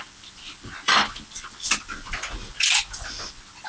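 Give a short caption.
Plastic water bottle crinkling as it is handled and its cap unscrewed.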